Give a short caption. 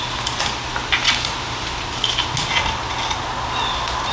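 Electrical tape being peeled off a trolling-motor shaft and hacksaw blade, with scattered sharp crackles and clicks over a steady low hum.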